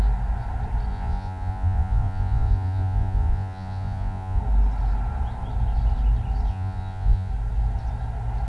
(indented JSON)
{
  "title": "Tauragnai, Lithuania, rain pipe",
  "date": "2020-06-13 16:20:00",
  "description": "Rain pipe on abandone building. contact microphones and geophone",
  "latitude": "55.44",
  "longitude": "25.81",
  "altitude": "188",
  "timezone": "Europe/Vilnius"
}